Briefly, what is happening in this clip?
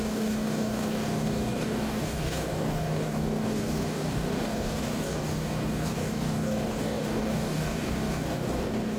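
Roller polishing machine for cutlery running steadily as forks clamped in a jig are worked against its rollers.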